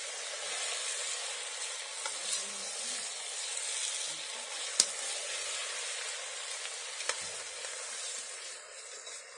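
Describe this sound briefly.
Pieces of meat sizzling as they fry in a black pot over a wood fire, browning to a crust while being stirred with a spoon. A few sharp clicks stand out.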